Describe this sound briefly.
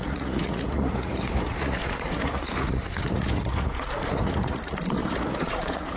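Iron Horse Unity 3.2 mountain bike rolling over a bumpy dirt singletrack: a steady rumble of tyres and wind on the microphone, with many small rattles and clicks from the bike and a few louder knocks over bumps.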